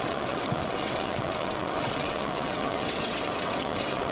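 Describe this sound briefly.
Hornsby-Akroyd hot-bulb oil engine running with a steady mechanical clatter.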